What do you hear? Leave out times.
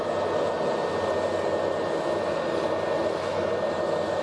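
A homemade propane forge with a blower-fed burner.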